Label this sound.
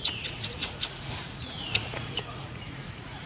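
animal call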